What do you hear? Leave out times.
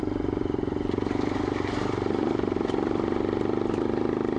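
Yamaha XT dual-sport motorcycle's four-stroke engine running steadily at an even riding speed.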